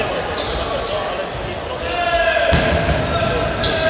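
Futsal play in a sports hall: the ball being kicked and bouncing on the wooden court, with a few sharp knocks and players' calls echoing in the hall.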